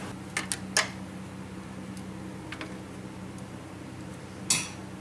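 Light, irregular metallic clicks and ticks of a wrench working a small clamp bolt on a Citroën DS steering column, with one brief louder burst of noise about four and a half seconds in.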